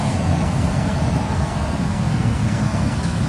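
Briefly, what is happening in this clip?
Steady low rumbling background noise with a fainter hiss above it, unbroken and without distinct events.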